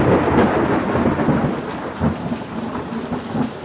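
Thunder over steady rain: a loud rumble breaks at the start and fades out, with a smaller swell about two seconds in.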